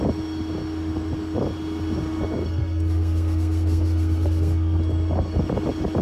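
Ford 6.7 Power Stroke V8 diesel idling steadily with the PTO engaged, a constant low hum with a steady tone above it. Light knocks from hands in a steel body compartment, and a short rush of noise near the end.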